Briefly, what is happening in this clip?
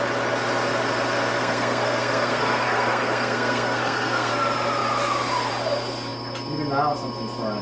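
Supermax YCM-16VS milling machine: a steady electrical hum.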